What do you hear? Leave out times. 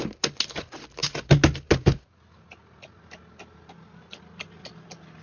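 Slime being handled by hand.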